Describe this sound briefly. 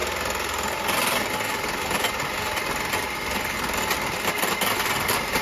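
Electric hand mixer running steadily, beating egg whites with the yolk just added into a batter for chiles rellenos, its beaters clicking against the bowl now and then.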